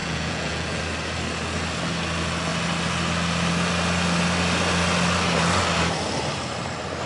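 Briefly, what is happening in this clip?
A 2003 New Holland tractor's diesel engine running as the tractor drives off and comes back, its pitch stepping up and down several times as it changes speed.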